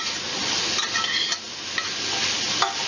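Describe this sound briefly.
Diced celery, carrot and onion sizzling as they fry in a stainless steel pot.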